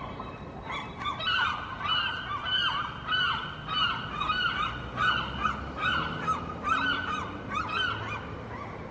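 Gulls calling: a long run of repeated, arching cries, about two a second, starting about half a second in and stopping shortly before the end, over a steady low background rumble.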